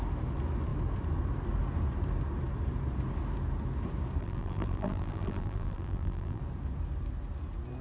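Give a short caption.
A car's engine and tyre noise while driving: a steady low rumble.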